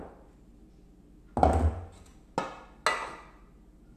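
Kitchenware being knocked and handled: four sharp clattering knocks of utensils, bowl and cake pans. The second, about one and a half seconds in, is the loudest and carries a dull thump.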